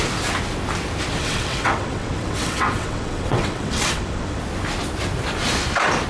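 Scattered light rustles and small knocks of packing paper and a laptop being handled on a desk, with one louder brief rustle about five and a half seconds in.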